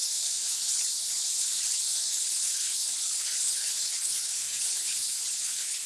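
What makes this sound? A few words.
insects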